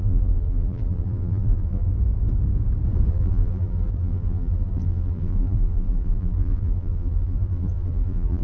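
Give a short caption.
Vehicle engine and tyres on a dirt road, a steady low rumble heard from inside the cab, with a few faint ticks.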